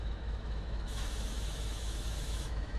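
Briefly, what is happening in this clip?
CP 1400-class diesel locomotive pulling away under power and passing close by.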